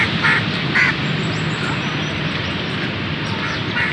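Three short duck quacks within about the first second, over steady low background noise.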